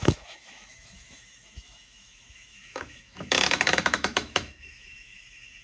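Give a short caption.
Mechanical timer dial of a Bosch Classixx WTL6003GB tumble dryer being turned by hand, ratcheting and clicking as it passes the drying-time settings.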